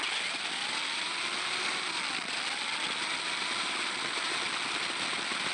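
Electric drive motor and gearbox of a remote-control 6×6 buggy whining steadily as it drives over rough pavement, heard from a microphone riding on the car, with a hiss of tyre and wind noise; the whine rises and falls a little in pitch.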